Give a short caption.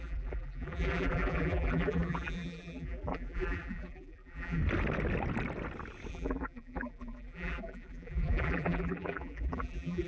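Scuba diver breathing underwater.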